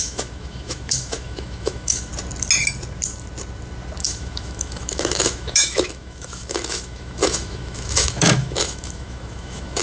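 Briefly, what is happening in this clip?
Stainless steel spoon and fork clinking and scraping against a ceramic plate while scooping fried rice: many short, irregular clicks and scrapes.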